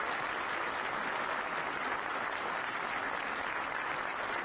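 An audience applauding, steady and dense.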